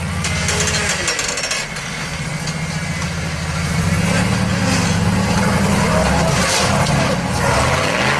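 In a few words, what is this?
buggy engine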